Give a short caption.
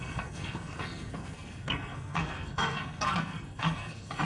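Oil and spice paste sizzling on a flat street-food griddle.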